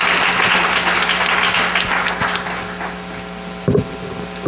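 Audience applause fading out over about two and a half seconds, then a steady mains hum from the sound system with a few short vocal sounds.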